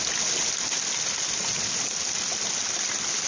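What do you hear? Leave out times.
Heavy rain falling steadily as a constant hiss.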